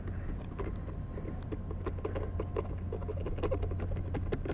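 Engine oil glugging as it pours from a tipped plastic bottle into a motorcycle engine's filler hole: a run of small irregular clicks and gurgles over a steady low hum.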